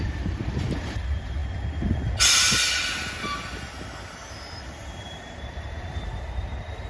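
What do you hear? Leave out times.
Class 37 diesel locomotive 37403 passing at low speed, its English Electric V12 diesel engine running.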